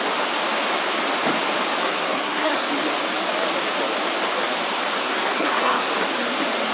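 Steady rush of running water from a stream or small cascade.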